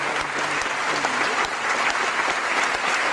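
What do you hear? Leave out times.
A theatre audience applauding steadily, a dense sustained clapping from a full house.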